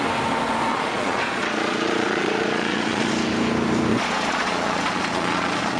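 Veneer mill machinery running: a waste conveyor carrying scraps of green veneer toward the chipper, a steady dense noise with a low hum under it. The hum changes abruptly about one and a half seconds in and again past the middle as the sound cuts between machines.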